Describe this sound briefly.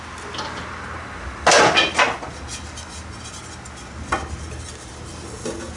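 Thin wooden rail strips clattering and knocking against each other and against the plywood edge as they are handled and pressed into place, with some rubbing of wood on wood. The knocks are scattered and sharp.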